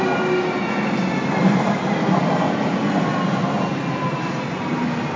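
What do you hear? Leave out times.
JR Kyushu 305 series electric train heard from inside a motor car: the traction motor whine, several tones together, falls steadily in pitch over the rumble of wheels on rail as the train slows, and the overall sound eases off gradually.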